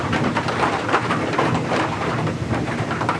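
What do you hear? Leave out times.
Heavy rain of a summer cloudburst, a dense hiss that eases off steadily, with separate drops ticking more and more plainly as it thins.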